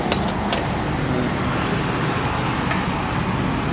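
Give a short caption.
Gas wok burner running steadily under a wok of simmering broth.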